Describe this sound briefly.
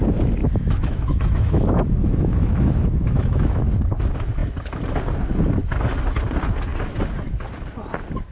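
Wind buffeting a helmet-mounted camera's microphone as a mountain bike rides down a dry dirt track, mixed with tyre noise on loose dirt and the bike's rattles and knocks over bumps.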